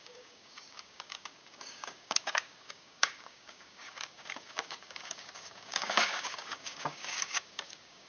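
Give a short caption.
Plastic blister packaging and card of a Hot Wheels blister pack crinkling, clicking and tearing as it is opened by hand.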